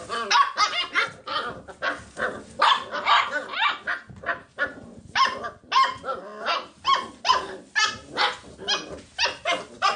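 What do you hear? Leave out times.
Basset hound puppies barking during play.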